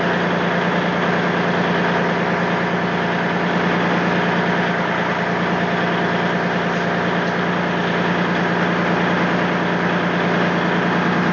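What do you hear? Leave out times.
Kubota L2501 compact tractor's three-cylinder diesel engine idling steadily.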